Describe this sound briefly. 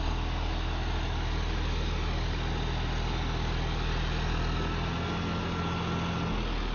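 John Deere 5405 tractor's diesel engine running steadily under load, driving a 10-foot rotavator through the PTO as it tills the soil.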